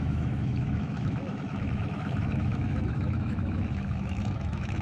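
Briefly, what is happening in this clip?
Dirt-track race truck engines running steadily at low speed as the field circles slowly under caution.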